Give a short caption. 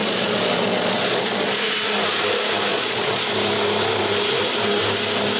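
Cordless drill with a cutter bit running steadily as it routes a slot through a cracked plastic car bumper, widening the crack to give more bonding surface for adhesive.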